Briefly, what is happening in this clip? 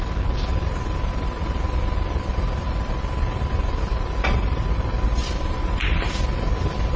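Snooker shot.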